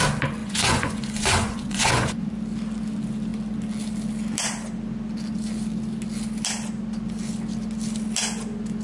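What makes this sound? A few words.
knife chopping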